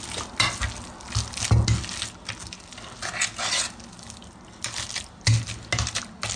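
A potato masher working minced meat with soaked bread and egg in an enamel bowl: irregular mixing strokes with sharp knocks against the bowl, a quieter stretch past the middle.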